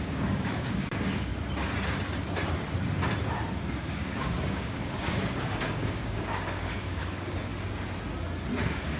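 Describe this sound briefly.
Sawmill log-handling machinery running: a steady, loud mechanical din from the log chain conveyor and yard equipment, with scattered sharp clanks and knocks.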